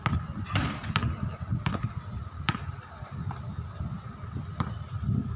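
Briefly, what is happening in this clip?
A string of sharp knocks or slaps at irregular intervals, over a steady low rumble.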